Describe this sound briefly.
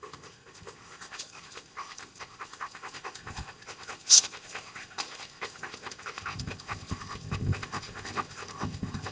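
Dogs panting in quick, rhythmic breaths.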